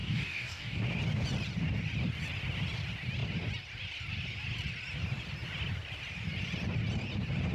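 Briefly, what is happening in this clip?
Seabird colony of greater crested terns and brown noddies calling: a continuous chorus of many harsh, overlapping calls, with wind and surf noise underneath.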